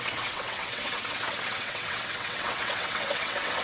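Panko-breaded chicken frying in a pan of hot oil: a steady sizzle.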